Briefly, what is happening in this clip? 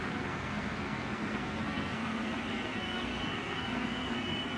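Loram RG-401 rail grinder passing close by with its grinding stones working the rail.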